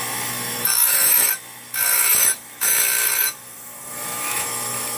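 Electric saw-chain grinder's motor running with a steady whine. From about a second in until about three and a half seconds in, a louder, higher whine comes in three stretches, with short drops between them.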